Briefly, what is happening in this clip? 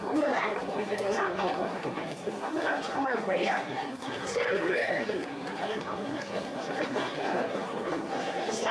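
Many people chatting at once, overlapping conversations with no one voice standing out.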